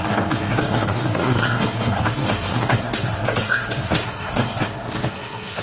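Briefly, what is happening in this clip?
Miniature-railway passenger coaches rattling past, their wheels clicking over the rail joints.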